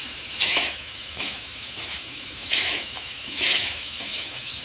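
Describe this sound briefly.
Fingers stirring and rubbing dry maida flour in a bowl: a few faint, soft swishes over a low steady background hiss.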